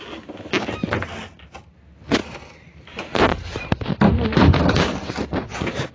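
Irregular knocks and rustles of footsteps and a hand-held phone being jostled while walking, with a denser stretch of rustling in the middle and near the end.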